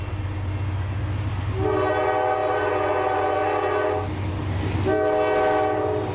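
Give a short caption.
GE C40-8 diesel locomotives running under power, their engine drone growing steadily louder as the train approaches.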